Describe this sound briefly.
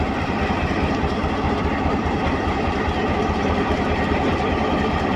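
Pakistan Railways GMCU-15 diesel-electric locomotive's engine idling, a steady low throb that grows slightly louder.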